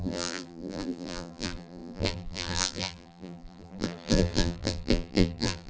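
A utensil stirring wet, sticky pizza dough in a stainless steel mixing bowl, scraping and knocking against the bowl in short irregular strokes that come faster from about halfway through.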